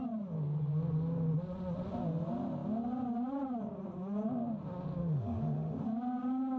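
FPV quadcopter's Cobra 2206 2100kv brushless motors spinning HQProp 5x4.5 propellers, a steady whine whose pitch rises and falls every second or so as the throttle is worked, with a deep drop in pitch about five and a half seconds in.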